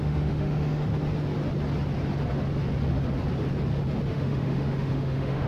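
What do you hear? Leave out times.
Motorcycle engine running at a steady cruise under heavy wind and road noise.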